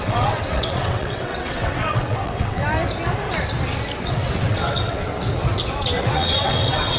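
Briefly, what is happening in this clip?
Basketball game sounds echoing in a gym: a basketball dribbling and bouncing on a hardwood court, with sneakers and indistinct shouts from players and spectators.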